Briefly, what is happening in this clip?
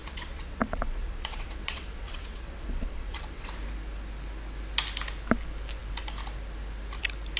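Computer keyboard keystrokes, faint and irregular: single presses and short runs of a few keys with pauses between.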